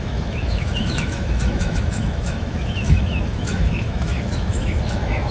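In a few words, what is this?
wood fire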